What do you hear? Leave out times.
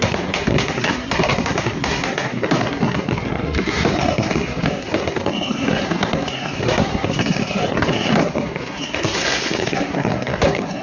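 Many fireworks and firecrackers going off across a city at once: a dense, continuous crackle of bangs and pops.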